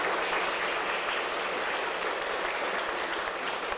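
Audience applauding: many hands clapping in a steady wash.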